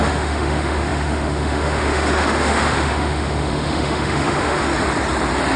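Handheld fountain firework spraying sparks with a steady hiss that swells a little a few times.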